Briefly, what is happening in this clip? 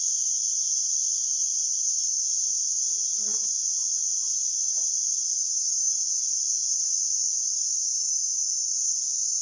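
Steady chorus of forest insects, a continuous high-pitched shrill that does not change.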